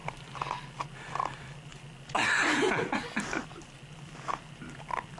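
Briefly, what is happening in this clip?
A cattle-and-sheepdog nosing and biting at a cookie through a woven blanket: scattered small clicks and mouth noises.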